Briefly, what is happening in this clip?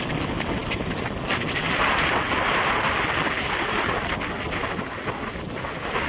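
Wind rushing over the microphone of a moving motorcycle, a steady loud roar of air that swells and eases several times.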